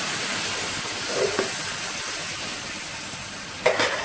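Steady sizzling hiss from a hot frying pan of beef and vegetable sauté, slowly fading, with a brief clatter near the end.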